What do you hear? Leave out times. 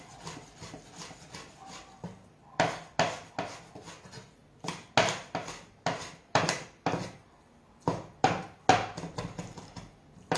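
Chef's knife chopping raw salmon on a wooden cutting board: quick runs of sharp knocks of the blade striking the board.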